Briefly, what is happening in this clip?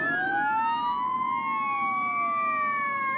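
Fire engine sirens and air horns: a siren winds up to a high howl and slowly falls away.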